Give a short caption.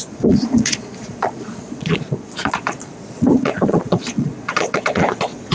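Irregular light clicks, taps and soft knocks: handling noise on the panel table.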